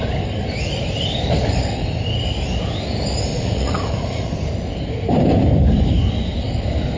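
Electric 1/10-scale RC race cars with brushless motors whining past, the motor pitch rising and falling as they accelerate and brake. A sudden loud thump about five seconds in, dying away over about a second.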